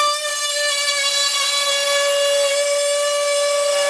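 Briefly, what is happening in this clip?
Cordless Makita oscillating multi-tool cutting through a cupboard's thin back panel.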